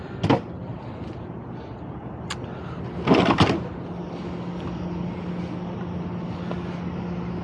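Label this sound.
machine hum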